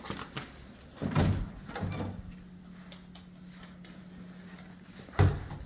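Interior closet door opened with a thud about a second in, then pushed shut with a sharper, louder knock near the end, over a faint steady low hum.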